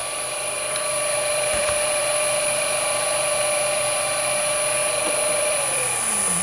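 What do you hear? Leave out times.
1 hp three-phase induction motor running unloaded at about 1487 RPM on an XSY-AT1 variable frequency drive set to 50 Hz, with a steady high whine.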